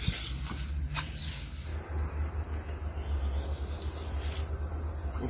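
Steady, high-pitched insect chorus, a continuous shrill drone, over a faint low rumble.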